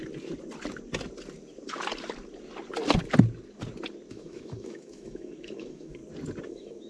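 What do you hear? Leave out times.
Irregular knocks and clatter in a small boat on the water.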